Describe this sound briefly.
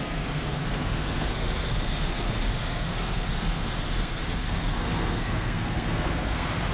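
Automatic gantry car wash heard from inside the car.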